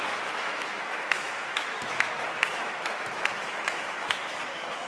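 Spectators applauding. In the middle a few loud single hand claps stand out, about two a second.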